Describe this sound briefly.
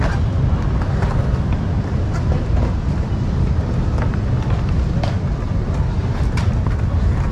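Skateboards rolling and clacking on a concrete skatepark: sharp knocks and slaps of boards and wheels scattered throughout over a steady low rumble, with indistinct voices of people around.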